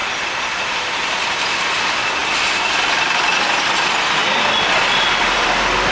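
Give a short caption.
Busy street traffic with repeated vehicle horn honks over a steady traffic hum.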